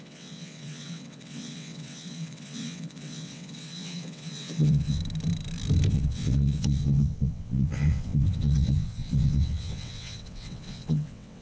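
Knocking and low rumbling from handling in a Hobie Pro Angler 14 fishing kayak as the angler pulls a rod from its holder and starts reeling against a pull. It is quiet at first, then loud and uneven from about four and a half seconds in until near the end.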